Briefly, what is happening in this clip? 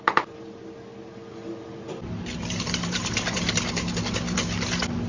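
Chef's knife rapidly mincing garlic on a cutting board.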